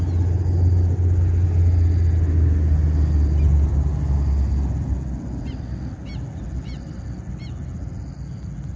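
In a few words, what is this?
outdoor ambience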